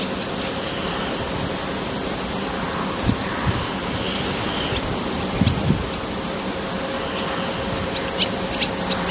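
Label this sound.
ambient soundscape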